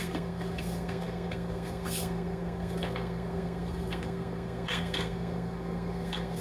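Small clicks and scrapes of a vacuum cleaner's aluminium extension tube being handled and twisted into its plastic fitting to lock it tight, with one sharper click about five seconds in.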